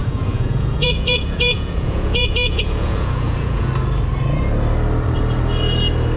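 Vehicle horn tooting five short beeps in two quick bursts, about a second and a half and two and a half seconds in, with a fainter beep near the end. Under it runs the steady low rumble of the moving Keeway Vieste 175 scooter, engine and wind.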